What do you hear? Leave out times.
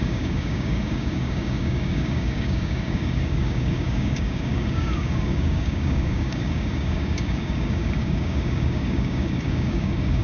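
Steady low rumble inside the cabin of a Boeing 787-10 airliner taxiing, its engines at taxi power and its wheels rolling on the taxiway.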